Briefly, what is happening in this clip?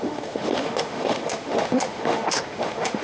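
Close-miked eating sounds: a mouthful of fresh leafy herbs and rice being chewed and crunched.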